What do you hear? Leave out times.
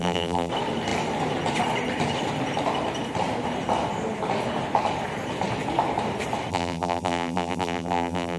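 Hard steps clopping irregularly on stone paving over a steady hum of street noise.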